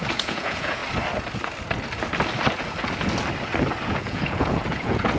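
Mountain bike riding down a dry, dusty dirt trail: tyres rolling and crunching over dirt and loose stones, with many irregular clicks and rattles from the bike, under wind on the microphone.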